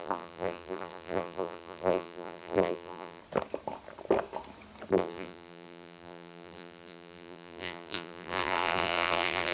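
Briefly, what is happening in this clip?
Close-miked crunching bites and chewing of crispy fried chicken drumsticks.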